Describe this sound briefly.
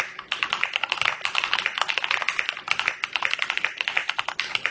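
Fast continuous typing on an EasySMX KW75 mechanical keyboard with lubed Gateron Milky Yellow linear switches, a tape mod and Akko ASA keycaps, with a few short pauses. The keypresses are dense clicks and clacks heard through a webcam microphone.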